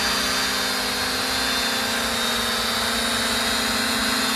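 Z908 Pro mini quadcopter hovering low, its four propellers giving a steady hum with a high whine.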